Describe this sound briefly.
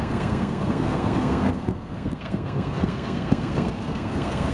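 Sport-fishing boat's engine running steadily under way, with wind buffeting the microphone.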